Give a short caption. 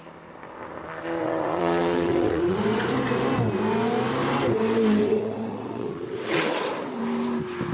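Several performance cars' engines and exhausts revving, accelerating away and passing, one after another. The engine pitch rises in pulls broken by gear changes.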